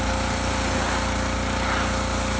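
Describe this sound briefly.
A motor runs steadily.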